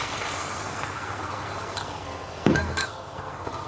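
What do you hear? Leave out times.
Beaten egg sizzling steadily in a hot frying pan.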